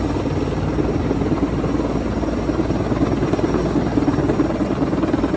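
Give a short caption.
Heavy-lift crane helicopter hovering low overhead with a slung load, its main rotor beating in a steady, rapid chop.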